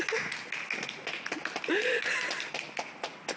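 A quick, uneven run of sharp clicks and taps, several a second, mixed with brief snatches of men's voices.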